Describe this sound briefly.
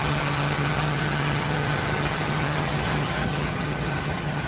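1985 Chevrolet pickup's gasoline engine running steadily at constant revs under load as the truck drags a weight-transfer pulling sled, its pitch holding level.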